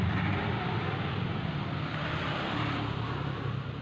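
A motor vehicle engine running steadily, slowly fading.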